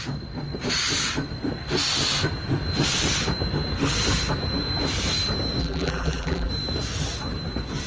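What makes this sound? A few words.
steam locomotive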